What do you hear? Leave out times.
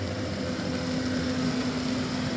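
Steady high-pitched insect buzz, with a Mitsubishi Pajero SUV's engine humming low as it drives slowly up and passes close by.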